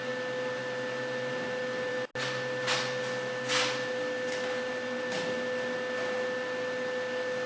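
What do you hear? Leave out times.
A steady electrical hum made of a clear mid-pitched tone and a fainter higher one, with a few faint ticks.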